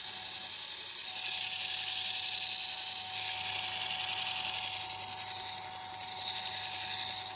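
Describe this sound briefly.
Wood lathe running with a steady motor hum while sandpaper is held against the spinning turned wooden vessel, giving a continuous rubbing hiss.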